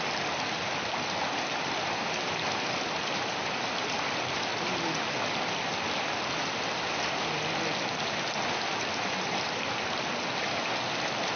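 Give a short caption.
Steady rain falling, an even hiss with scattered patter of individual drops.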